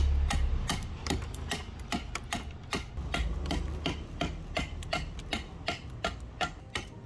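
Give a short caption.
Hand saw cutting rosewood in steady back-and-forth strokes.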